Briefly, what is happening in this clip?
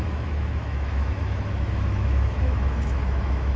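Diesel semi trucks rumbling as they pass slowly.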